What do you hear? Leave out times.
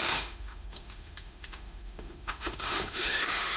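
A cordless drill-driver running down connecting-rod cap bolts, nipping them up only lightly.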